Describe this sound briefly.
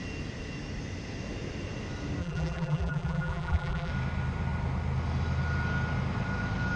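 Freight train going through a tight curve: steel wheels squealing against the rail in several steady high tones.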